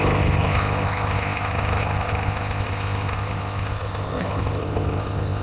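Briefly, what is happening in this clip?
JCB 3DX backhoe loader's four-cylinder diesel engine started with the key.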